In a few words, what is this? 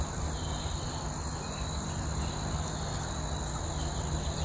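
insects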